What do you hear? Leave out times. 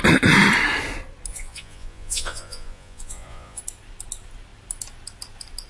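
Scattered, irregular clicks of a computer mouse and keyboard while a 3D model is edited.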